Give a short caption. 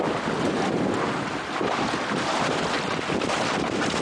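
Wind buffeting the microphone over the rush of water along the hull of a Wayfarer sailing dinghy under way in a breeze.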